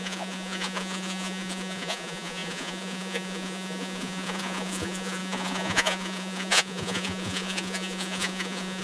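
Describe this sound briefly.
Hand tools and metal parts clinking and rattling in a car's engine bay as parts are removed.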